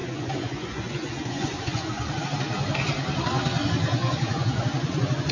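Motorcycle engine running as it passes along the road, growing louder from about a second in.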